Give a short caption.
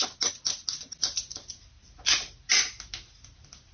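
Fork mashing a ripe banana in a ceramic bowl: irregular quick taps and clicks of the metal tines against the bowl.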